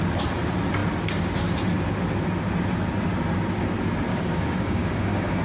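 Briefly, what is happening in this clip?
Automatic carbon block filter packing and assembling machine running.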